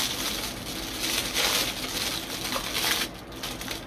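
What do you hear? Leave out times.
Paper wrapping crinkling and crumpling as it is pulled off an action figure, in uneven rustles that come and go.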